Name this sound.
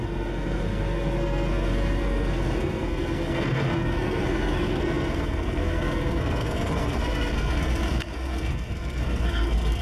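truck engine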